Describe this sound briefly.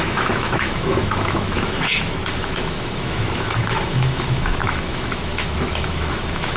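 Origami paper being folded and creased by hand: scattered small crinkles and taps.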